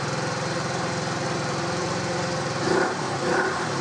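Viper Storm 50 scooter's 139QMB four-stroke single-cylinder engine idling steadily, then revved up and down a couple of times about three seconds in.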